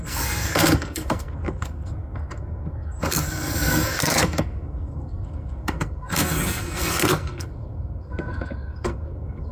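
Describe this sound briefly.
Cordless power driver with a socket on an extension run in short bursts to snug down the screws of a plastic air-filter cover.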